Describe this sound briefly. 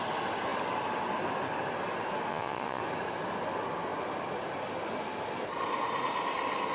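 Small electric RC model vehicles running.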